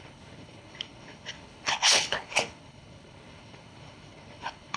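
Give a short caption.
A deck of tarot cards being shuffled by hand.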